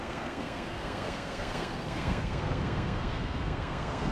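Turbulent water rushing and churning through a river rapids ride channel around a round raft boat, a steady wash of noise. Wind buffets the microphone, adding a low rumble.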